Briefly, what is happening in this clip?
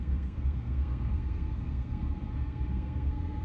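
Low rumble of a car's engine and tyre noise on the road, heard from inside the moving car.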